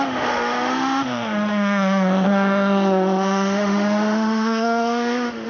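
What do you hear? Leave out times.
Rally car engine revving hard, its pitch climbing and dropping again and again as the car accelerates, shifts and slows for corners.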